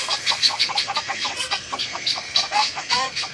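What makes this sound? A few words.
duck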